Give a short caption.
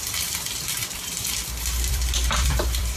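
Künefe frying in its round metal tray on a hot hob: a steady sizzle broken by sharp, irregular crackles.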